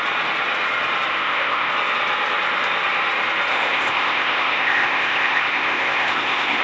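Model train running on layout track: a long intermodal train led by a model GE AC6000CW diesel, its wheels making a steady rolling clatter that grows a little louder about four and a half seconds in as the train comes closer.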